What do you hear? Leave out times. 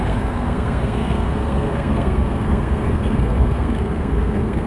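Wind rumble and road noise on a bicycle-mounted action camera while riding, loud and steady.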